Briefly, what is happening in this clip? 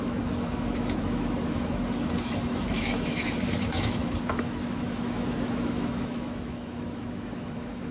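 Steady low hum in a small room.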